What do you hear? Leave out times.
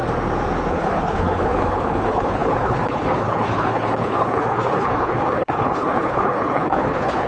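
Bristol VR double-decker bus running along, heard from inside: a steady drone of engine and road noise.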